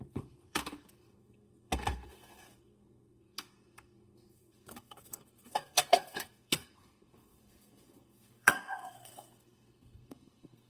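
Ceramic bowls clinking and knocking together as they are lifted off a stack and set down on the counter. There is a thump about one and a half seconds in, a quick run of clinks around the middle, and one loud clatter with a short ring near the end.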